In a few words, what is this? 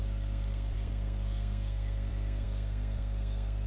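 computer mouse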